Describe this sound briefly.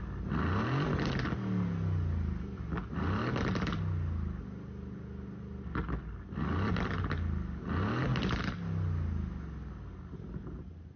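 2019 Aston Martin Vantage's Mercedes-AMG M177 twin-turbo V8 blipped through its exhaust: a series of sharp revs from idle, a quieter idle.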